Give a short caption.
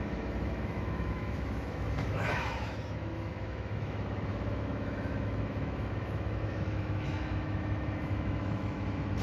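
A few sharp clicks.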